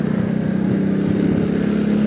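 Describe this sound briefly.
Single-cylinder four-stroke engine of a 70cc motorcycle running steadily at cruising speed, heard from the rider's seat with wind rush on the microphone.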